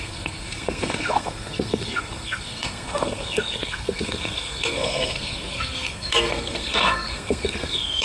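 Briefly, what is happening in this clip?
Chickens clucking, with a few sharp knocks now and then.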